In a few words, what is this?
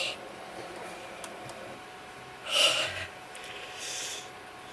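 breathing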